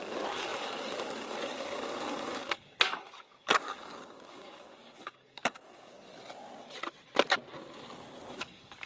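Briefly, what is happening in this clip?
Skateboard wheels rolling over pavement in long steady stretches, broken by about a dozen sharp clacks of the board popping and landing during tricks.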